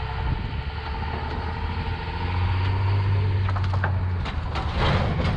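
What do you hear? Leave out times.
Pickup truck engine pulling a gooseneck trailer forward.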